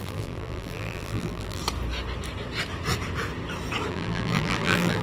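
A dog panting and sniffing in quick, faint breaths.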